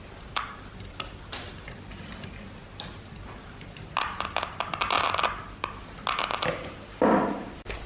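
Scratchy clicks and short crackles as multimeter test probes are pressed and rubbed against a small tweeter's terminals, busiest in the middle of the stretch, with a single louder knock a little after seven seconds.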